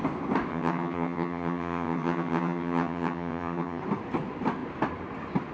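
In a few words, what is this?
train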